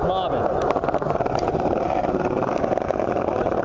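Loud, steady rumble of wheels rolling over pavement and wind buffeting the microphone while riding along, with scattered clicks. A brief voice sounds about half a second in.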